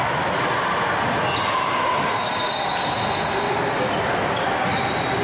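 Balls bouncing on a hardwood gym floor amid the steady, echoing din of a busy gymnasium.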